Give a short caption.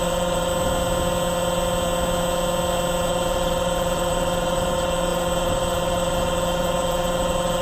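RC model F-22 Raptor profile plane's motor and propeller running at a steady speed, heard through the camera mounted on the plane: a steady whine with several fixed tones over rushing air noise.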